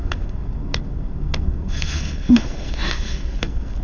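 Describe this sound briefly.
Light clicking footsteps with brief rustling.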